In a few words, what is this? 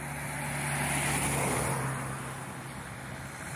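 vintage vehicle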